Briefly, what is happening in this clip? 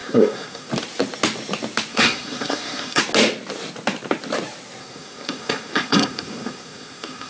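Plastic lid and screen bezel of a Toshiba Satellite C55 laptop being pressed and snapped back into place by hand.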